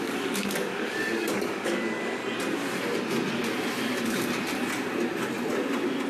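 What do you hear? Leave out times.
Duplo DocuCutter 545 paper slitter-cutter running.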